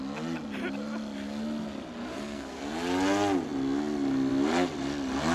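Twin-cylinder DA120 two-stroke gas engine with canister exhausts, turning a carbon propeller on a 35% Edge 540 aerobatic RC plane in flight. The engine note swings up and down with the throttle and climbs sharply to a peak about three seconds in.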